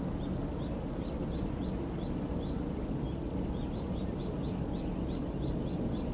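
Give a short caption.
Steady low rumble of a distant freight train's empty cars rolling past.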